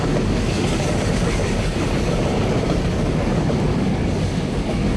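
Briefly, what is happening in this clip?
JR Freight EF510 electric locomotive and a long rake of container wagons passing close by: a steady rumble with the clickety-clack of wheels over the rail joints.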